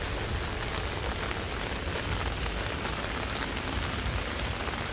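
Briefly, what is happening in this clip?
Heavy rain pouring steadily, an even hiss with a constant deep rumble underneath.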